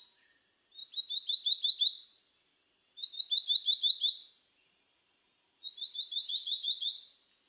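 Black-naped monarch singing: three short series of about six or seven quick 'wi-wi-wi' notes, each note falling in pitch and each series lasting about a second.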